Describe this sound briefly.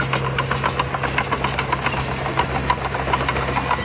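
Small Komatsu crawler bulldozer's diesel engine running steadily.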